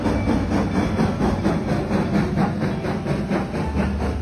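Reading T-1 No. 2102, a 4-8-4 steam locomotive, running past close by: its exhaust beats in a quick, even rhythm over the low rumble of the moving train.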